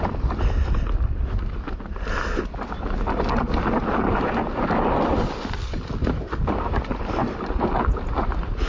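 Mountain bike rolling down a rocky trail, clattering over rocks with many quick knocks and rattles, and wind rushing on the microphone.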